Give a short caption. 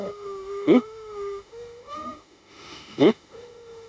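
A man in a trance makes a few short, high-pitched vocal cries.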